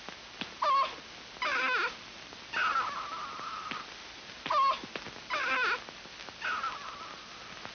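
Baby crying in bouts: two short cries and then a drawn-out wail, with the same pattern repeated a second time.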